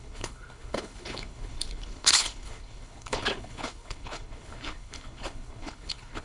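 A person chewing and crunching a mouthful of food, with many short sharp mouth clicks and one loud crunch about two and a half seconds in.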